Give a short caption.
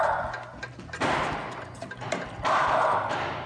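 A wooden spoon stirring a thick mix of crushed paçoca and condensed milk in a stainless steel pot.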